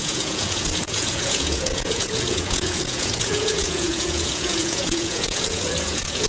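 Kitchen tap running a thin stream of water into a sink, a steady splashing hiss.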